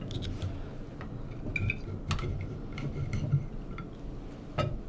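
Knives and forks clicking against plates as people eat: a scatter of light, irregular clicks.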